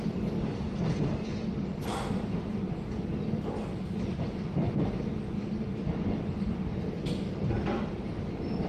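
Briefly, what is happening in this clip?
Seoul Line 1 subway car running, heard from inside the car: a steady low rumble of wheels and running gear.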